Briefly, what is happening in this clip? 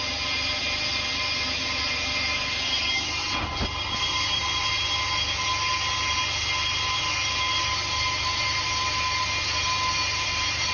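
Brake lathe turning a new Zimmermann brake disc, its cutting tools skimming both faces to take out runout.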